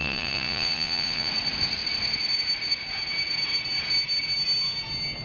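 Intercity passenger coaches rolling along the platform over a low rumble, with a steady high-pitched squeal from the running gear made of several tones at once.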